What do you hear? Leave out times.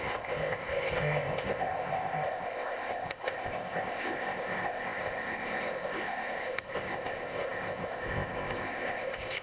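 Rallycross car's engine heard from inside the cockpit at racing speed, its revs repeatedly climbing and dropping.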